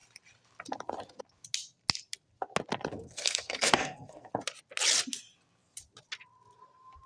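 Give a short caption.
Children's home-made forest soundscape: several whistled notes imitating birds, some gliding up and some falling, over many sharp cracks and snaps like twigs breaking.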